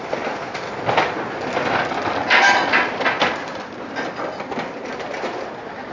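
Pigeons' wings flapping and clattering as the birds fly around the room, in uneven bursts with the loudest flurry about two seconds in and a shorter one near the end.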